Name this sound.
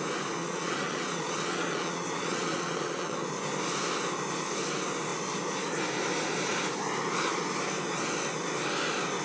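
gas torch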